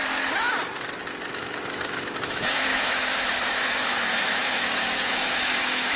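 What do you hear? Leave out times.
Pneumatic impact wrench hammering on the lug nuts of a heavy truck's steer wheel.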